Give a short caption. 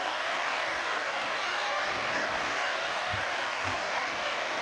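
Fast mountain creek rushing over rocks.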